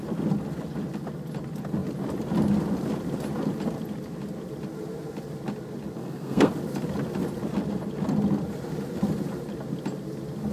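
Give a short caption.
Four-wheel-drive vehicle's engine running at low speed over a rough off-road track. Several sharp knocks and thuds from the body and suspension are scattered through it as it goes over bumps.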